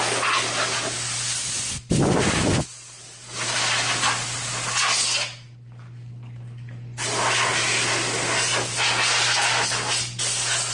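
Can of compressed air duster blowing dust out of a CRT monitor's chassis through its straw: three long hissing bursts, with pauses about two and about five seconds in. A brief loud low rumble comes about two seconds in.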